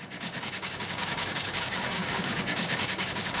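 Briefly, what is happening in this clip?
A paintbrush scrubbing quickly back and forth on paper.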